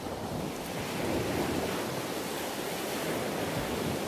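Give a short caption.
Ocean surf.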